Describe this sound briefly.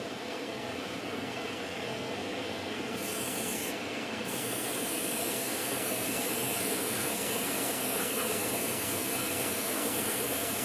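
Airbrush spraying primer in long hissing passes.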